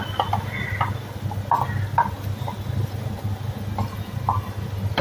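Scattered light clicks and taps of steel utensils against a steel kadai over a low steady hum; near the end the taps come quicker as a spatula starts stirring spinach purée into the pan.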